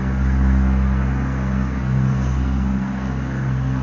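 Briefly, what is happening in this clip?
A steady low droning hum of a few stacked pitches under a soft hiss.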